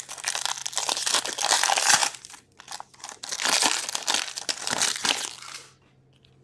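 Shiny wrapper of a hockey card pack being torn open and crinkled by hand, in two spells of crackling, stopping about five and a half seconds in.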